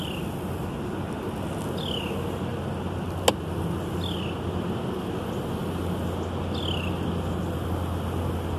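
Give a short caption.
Steady outdoor background noise with a low hum.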